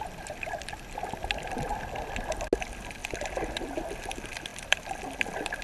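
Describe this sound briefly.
Water sloshing and bubbling, picked up by a camera held underwater, with faint scattered ticks throughout.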